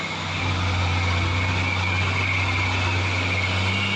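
Diesel engine of a Mitsubishi Fuso flatbed truck hauling an excavator, running steadily as the truck drives slowly past. A low, even drone that grows louder about half a second in.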